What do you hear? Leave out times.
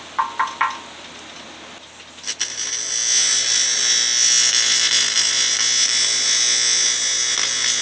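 TIG welding arc on aluminum.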